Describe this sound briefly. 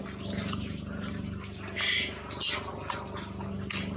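Small, scattered clicks and crackles of dry leaf litter as macaques shift and move on it.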